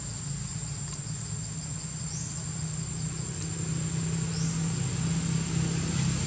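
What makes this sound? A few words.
engine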